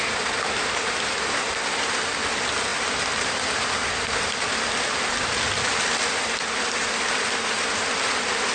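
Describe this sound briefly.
A colony of honeybees buzzing steadily around their exposed honeycomb.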